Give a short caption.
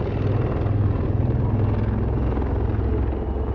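AgustaWestland AW159 Wildcat helicopter flying a display pass, a steady rotor and turbine noise.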